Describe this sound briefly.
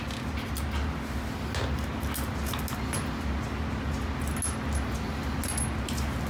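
An impact wrench whining as it spins down.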